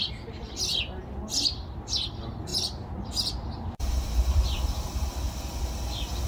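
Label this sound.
bird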